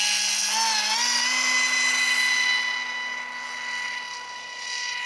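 Radio-controlled Horten flying-wing model's motor and propeller at full throttle for takeoff: a high, steady whine that climbs in pitch about a second in, then holds and grows fainter as the model flies away. A single sharp click near the end.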